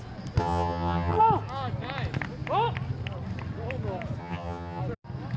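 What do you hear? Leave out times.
Beach volleyball rally: short sharp smacks of hands and forearms on the ball, with players' brief shouted calls.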